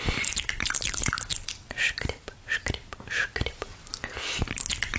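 Close-up ASMR mouth sounds for an 'eating you' trigger: wet lip smacks and mouth clicks coming several times a second, irregularly, mixed with soft breathy whispers into the microphone.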